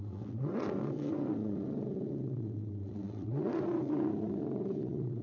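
Dodge Challenger's 5.7-litre HEMI V8 idling through its dual-tip exhaust, blipped twice, about half a second in and about three and a half seconds in. Each time the pitch climbs sharply and then falls back to idle.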